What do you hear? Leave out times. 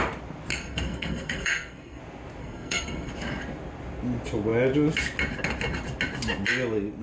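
Kitchen knife cutting limes on a china plate.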